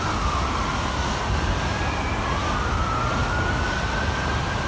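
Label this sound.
siren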